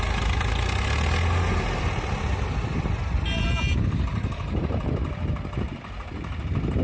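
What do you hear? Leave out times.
Swaraj 744 FE tractor's three-cylinder diesel engine working hard under load, hauling a heavily loaded trolley through soft sand.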